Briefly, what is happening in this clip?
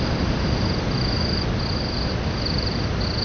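Night insects trilling: a high, continuous buzz broken into uneven pulses, over a steady rushing hiss.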